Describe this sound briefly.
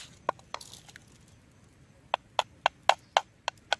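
Wooden pestle pounding red chilies and garlic in a small wooden mortar: sharp, hollow wooden knocks at an irregular pace.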